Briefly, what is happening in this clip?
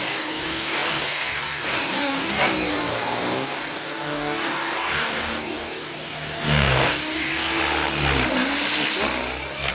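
Electric Outrage 550 RC helicopter on 6S LiPo packs taking off and flying: a high motor-and-gear whine over the rotor blade noise.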